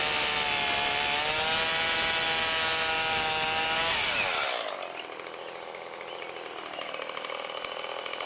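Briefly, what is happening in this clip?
Two-stroke gas chainsaw cutting into a log at full throttle, its pitch dipping and rising under load.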